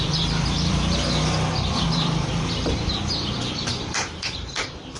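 Small birds chirping repeatedly, over a low hum that fades after about three seconds. About four seconds in come three sharp hand claps in quick succession, the loudest sounds.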